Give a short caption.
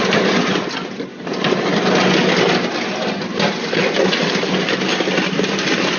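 Electric wheelchair drive motors and gearboxes whining as a small remote-controlled plow vehicle drives and pushes snow.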